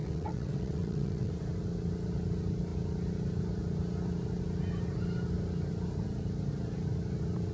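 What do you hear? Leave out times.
A motor running steadily.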